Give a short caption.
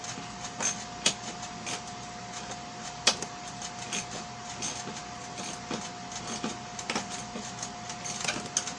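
Irregular clicks and clinks of a hand wrench and screwdriver working the bolts of a wagon during assembly, over a steady hum.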